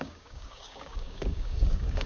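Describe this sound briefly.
Wind buffeting the microphone in low, rumbling gusts.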